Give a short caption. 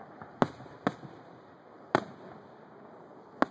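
Aerial firework shells bursting in the sky.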